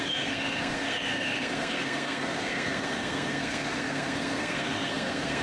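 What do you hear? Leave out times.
Steady outdoor background noise with a constant hum and a distant road-traffic rumble.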